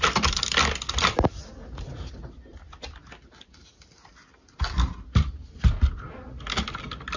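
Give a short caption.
Typewriter-style mechanical keyboard with clicky blue switches being typed on: a few single key presses.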